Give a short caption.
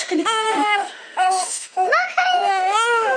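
Newborn baby crying in long, high, wavering wails with short breaks, while water splashes in a small baby bathtub.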